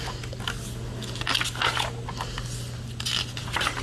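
Pages of a paperback picture book being turned by hand: several short paper rustles and swishes.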